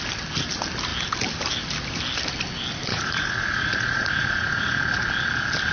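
Frogs calling after heavy rain: short calls repeated about three times a second, and one long steady trill that starts about three seconds in. Under them runs a constant high-pitched whine, with scattered small clicks.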